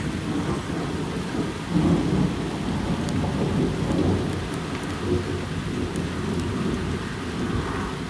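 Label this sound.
thunder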